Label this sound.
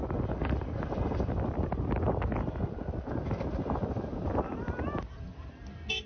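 car horn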